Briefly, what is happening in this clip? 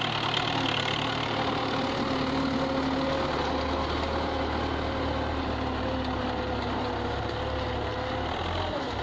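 Belarus 510 tractor's diesel engine running steadily under load as it pulls a disc harrow.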